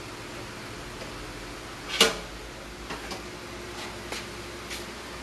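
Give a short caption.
Scattered clinks and knocks of tools being handled, over a steady low hum.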